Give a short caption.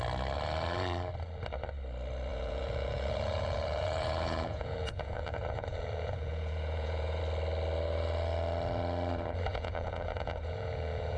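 Mini John Cooper Works R56's 1.6-litre turbocharged four-cylinder through a decatted, non-resonated exhaust, heard at the tailpipes while driving hard: the exhaust note climbs through the revs in long pulls, dropping between them as the driver shifts or lifts off.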